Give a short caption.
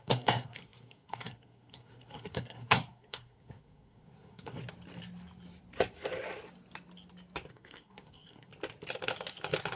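Hard plastic toy robot parts being handled and fitted together.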